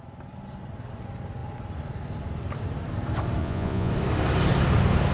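A motor vehicle approaching along the road, its engine and tyre noise growing steadily louder and loudest near the end.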